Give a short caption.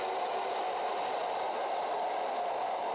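Electric commuter train pulling out of an underground station platform, its steady running noise echoing in the station, with a faint whine of the traction motors rising in pitch as it gathers speed. The sound eases slightly as the last car enters the tunnel.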